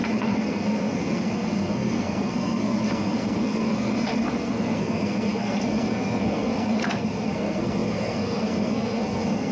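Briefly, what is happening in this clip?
JCB backhoe loader's diesel engine running steadily under load with a constant low hum as the backhoe bucket digs into stony soil. A few sharp knocks cut through it.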